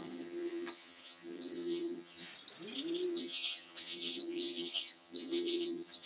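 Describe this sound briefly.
Young racing pigeons in a loft squeaking.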